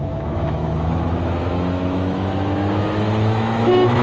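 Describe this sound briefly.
A car engine accelerating, its pitch rising steadily and growing louder.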